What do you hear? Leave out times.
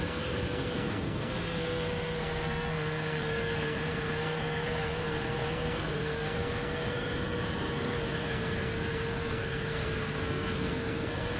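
Micro sprint car engine at full race speed, heard onboard.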